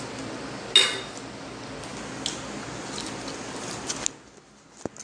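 A metal spoon clinking sharply once on a dish about half a second in, with a short ring, then a few lighter clicks and taps of utensils. Under it a steady hiss that drops away near the end.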